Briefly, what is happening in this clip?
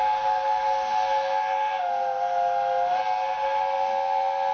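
Peppercorn A1 steam locomotive 60163 Tornado sounds its single-note bell whistle briefly.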